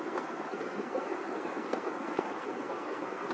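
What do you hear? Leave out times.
Hydraulic ram pump running again on its new brass check valve, water rushing steadily out of the valve into the stream.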